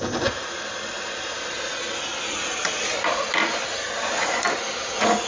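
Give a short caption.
Small pen blow torch being lit.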